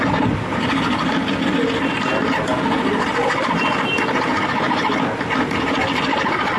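Small hand file rasping back and forth across the edge of a silver ring in repeated scratchy strokes.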